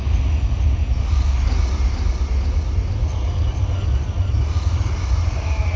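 A steady low rumble at an even level, with no clear events or rhythm.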